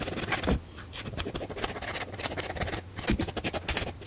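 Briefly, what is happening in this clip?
Close-up dry rubbing and scraping along a thin strand of PET 3D-printer filament handled between fingers and a white pad.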